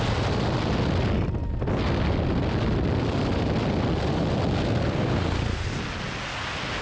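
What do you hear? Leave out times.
Freefall wind rushing hard over the skydiver's camera microphone.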